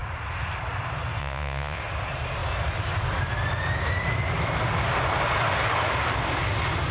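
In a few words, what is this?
jet engine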